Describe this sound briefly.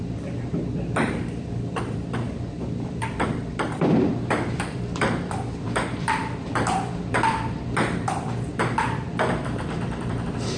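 Table tennis ball clicking off rubber paddles and a JOOLA table.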